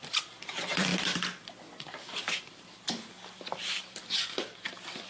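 Scattered light clicks, taps and rustles of a paper greeting card being handled and opened by hand, with a short flurry about half a second in.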